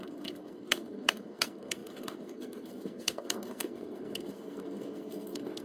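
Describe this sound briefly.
A hand spanner working the top 13 mm bolt of the auxiliary belt tensioner: scattered sharp metal clicks and clinks.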